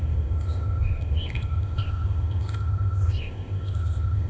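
A steady low engine-like rumble, with birds chirping and a high tone that keeps repeating in short pulses.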